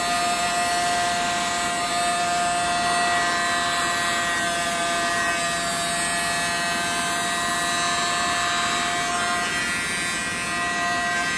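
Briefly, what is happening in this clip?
Small handheld electric mini blower running steadily, a motor whine made of several steady high tones.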